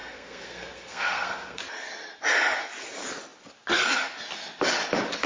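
A woman breathing hard in short, forceful breaths while exercising, with sharp thuds and taps of hands and feet on the floor over the last second or so.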